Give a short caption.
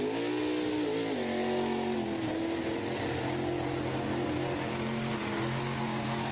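Big-engined mud-bog 4x4 trucks running hard at high revs as they churn through a mud pit. The sound comes in separate runs split by short gaps, and after each gap the engine pitch climbs steeply before holding high.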